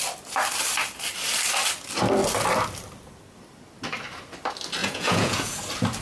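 Paint tins, a paintbrush and a plastic bucket being picked up and knocked together inside a small metal shed: a string of light clunks and rustles, a pause of about a second near the middle, then fainter handling.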